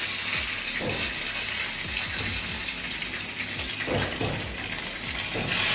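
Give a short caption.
Hot oil sizzling and spattering in a frying pan as pumpkin-leaf-wrapped lentil-paste parcels (paturi) shallow-fry.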